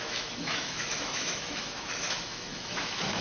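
Background noise of a meeting room while people move about at the front, with faint off-microphone voices and one brief louder voice about three seconds in.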